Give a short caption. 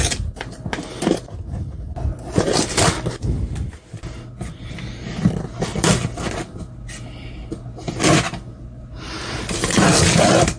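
A cardboard shipping box being slit open along its taped seam with a utility knife and its flaps pulled open. Scattered clicks and knocks of cardboard handling, with stretches of scraping and rustling.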